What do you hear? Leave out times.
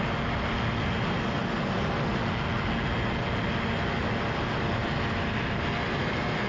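Quicksilver ultralight's engine and propeller running in flight.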